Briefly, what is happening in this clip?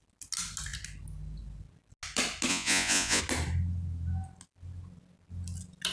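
Steel spoon tapping eggshells to crack them.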